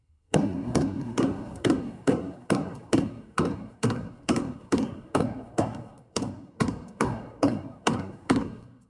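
A steel hammer strikes the rusty steel frame rail of a 1980 Toyota pickup in a steady run of about twenty blows, a little over two a second, each ringing briefly. The hammer is being used to test the frame for rust rot, and the owner judges this stretch decent.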